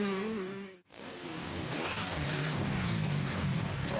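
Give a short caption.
Motocross dirt bike engines revving hard, their pitch rising and falling as the riders throttle on and off through the course.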